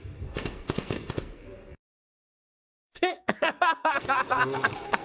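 Airsoft guns firing: a string of sharp pops, broken by about a second of dead silence. After the silence come louder, denser pops mixed with raised voices.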